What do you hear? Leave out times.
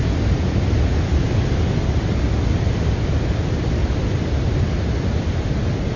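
Steady rushing of a mountain stream mixed with falling rain: an even, unbroken hiss of water.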